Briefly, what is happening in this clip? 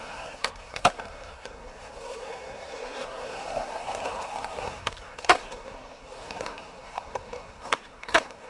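Skateboard wheels rolling on rough asphalt, with four flatground flip tricks.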